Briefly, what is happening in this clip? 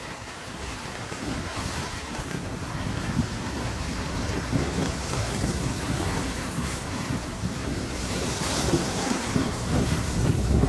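Wind rushing over the microphone of a camera carried while skiing downhill, growing steadily louder as speed builds.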